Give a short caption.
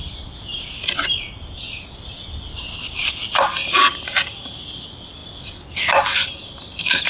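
Chef's knife slicing a bell pepper on a wooden cutting board: a series of sharp knocks as the blade cuts through and meets the board.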